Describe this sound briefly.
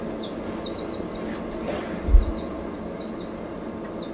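A brood of four-day-old ducklings and chicks peeping.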